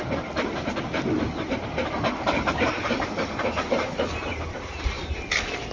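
Dog panting quickly and steadily, a rapid even run of short breaths, with two sharp clicks near the end.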